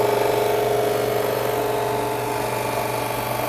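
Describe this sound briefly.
Drill press running steadily with a cloth buffing wheel in its chuck, the spinning wheel pressed against a lacquered wooden instrument body to polish the finish with buffing compound: an even motor hum and whir.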